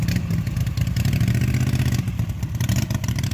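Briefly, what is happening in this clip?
Lifted Craftsman lawn tractor's engine running and revving under load in deep mud, its pitch rising and falling repeatedly.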